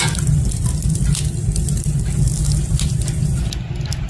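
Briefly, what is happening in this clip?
Wood fire burning in a stove's firebox: irregular sharp crackles and pops over a steady low rush of flame.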